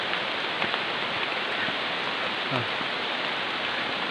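Heavy rain falling steadily, an even hiss of rain with no break.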